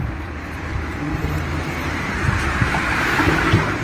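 Road traffic noise: a steady low engine hum, with a car passing about three seconds in.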